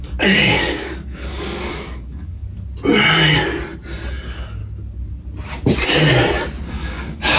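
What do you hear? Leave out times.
A man's hard, forceful breathing under exertion.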